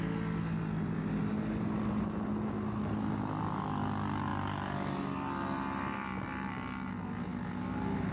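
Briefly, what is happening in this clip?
Several side-by-side UTVs, Polaris RZR and Yamaha Viking types, racing around a dirt oval. Their engine notes rise and fall as the cars pass and work through the turns.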